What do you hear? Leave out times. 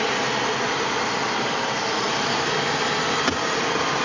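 LAV III armoured vehicle's diesel engine and drivetrain running loud and steady, heard from inside the hull while it drives.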